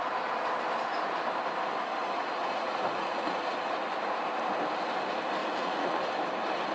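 Large circular breaking-down saw running steadily as a log on the mill's carriage is fed toward the blade and starts into its end, with the mechanical noise of the saw and carriage.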